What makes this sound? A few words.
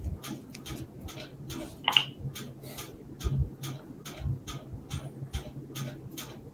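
clicks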